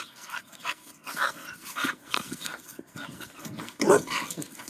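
Dogs in rough play, making short, irregular play noises, with one louder burst about four seconds in.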